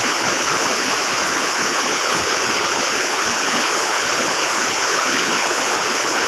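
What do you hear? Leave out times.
River water rushing steadily over rocks and through rapids.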